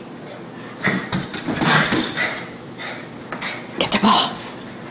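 Small dogs playing over a tennis ball, giving a few short dog vocal sounds. These come in clusters about a second in and again around four seconds.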